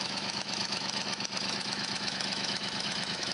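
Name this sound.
moped engine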